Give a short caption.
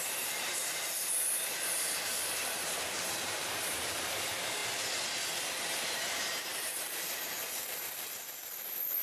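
A double-stack intermodal freight train's well cars rolling past: steady noise of steel wheels on rail, with no break.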